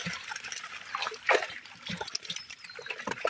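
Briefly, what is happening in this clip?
Water splashing and streaming as a seine net full of fish is hauled out through shallow pond water.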